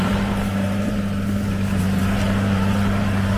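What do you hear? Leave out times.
4x4 off-road vehicle's engine running at steady high revs under load in mud.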